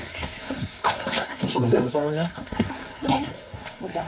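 A few quiet words, with two sharp clicks of dishes being handled as food is served onto plates on a metal tray.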